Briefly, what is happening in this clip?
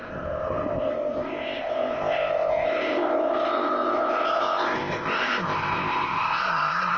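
Radio-controlled gas speedboat's two-stroke engine with a tuned pipe running at full throttle, its note climbing in pitch and loudness as the boat approaches.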